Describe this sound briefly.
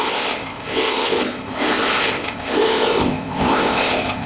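UV inkjet printer running.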